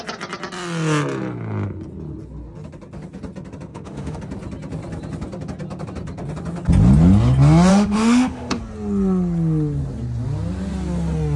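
A modified car's engine running through an aftermarket exhaust: it settles to a rapid, even putter, then about six and a half seconds in it is revved hard several times, the pitch climbing and falling with each rev, with one sharp crack from the exhaust among them.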